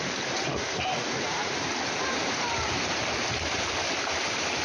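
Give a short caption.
Shallow river rushing over flat rock slabs and small rapids at a waterfall, a steady rush of water.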